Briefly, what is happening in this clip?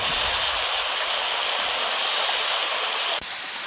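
Stream water running down small cascades over red porphyry rock into natural pools.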